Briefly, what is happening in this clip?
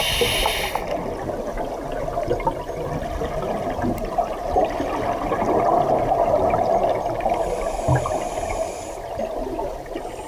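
Underwater sound of scuba diving, muffled: a diver's regulator and its exhaled bubbles gurgling and rushing steadily.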